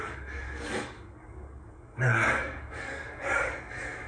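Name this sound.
breathing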